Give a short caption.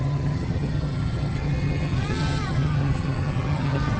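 RC model airplane's motor and propeller buzzing in flight overhead.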